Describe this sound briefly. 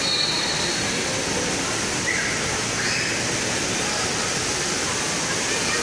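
Steady rush of running and splashing water from a children's water play area, with scattered voices and shouts of people in the background.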